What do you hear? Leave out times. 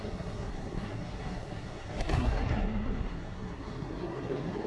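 Continuous rushing roar of Space Shuttle ascent as picked up by a camera on the external tank.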